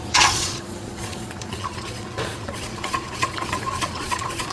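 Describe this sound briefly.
Wire balloon whisk stirring hot cream and dark chocolate buttons into a ganache in a stainless steel bowl.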